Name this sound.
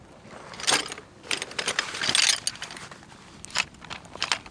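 gas torch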